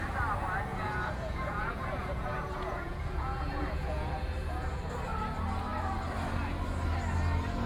興東路, 羅東鎮賢文里 - walking on the Road
walking on the Road, Various shops voices, Traffic Sound